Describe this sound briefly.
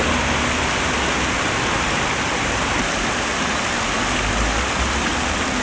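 Bridge water-curtain fountain: rows of fine jets falling from the bridge's edge into the canal, a steady dense hiss and patter of water hitting water.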